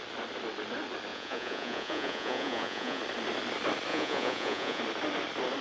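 Weather-band radio's speaker carrying a weather broadcast under a steady static hiss: a voice reading that is hard to make out through the noise.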